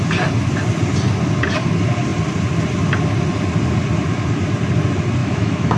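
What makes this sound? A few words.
spatula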